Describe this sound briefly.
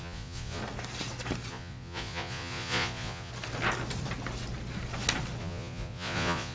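Papers being leafed through and shuffled at a table with microphones: scattered soft rustles and light clicks over a faint steady low hum.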